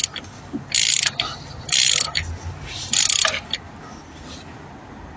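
Socket ratchet fitted with a 27 mm socket clicking in four short bursts about a second apart as it undoes the oil filter housing cap on a 1.6 HDi diesel engine.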